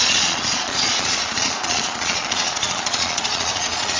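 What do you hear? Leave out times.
Distant motorcycle engine running steadily at low speed as the bike rides slowly across a lawn.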